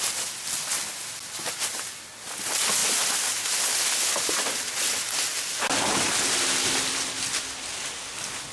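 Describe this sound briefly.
Leafy branches and twigs rustling and crackling, full of small sharp snaps.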